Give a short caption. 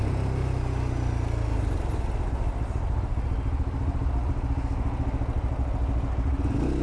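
Lexmoto LXR 125's single-cylinder 125 cc four-stroke engine running on the move. Its revs climb and drop a few times.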